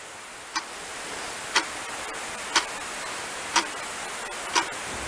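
Clock ticking, one faint tick a second, five ticks over near silence.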